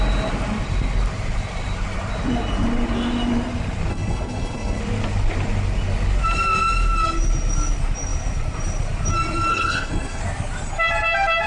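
Street traffic with a steady low engine rumble. From about halfway through, vehicle horns toot several times at different pitches, one of them a rapid string of beeps near the end.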